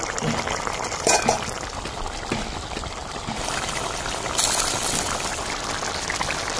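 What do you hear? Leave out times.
Chicken curry bubbling at a boil in a steel kadai.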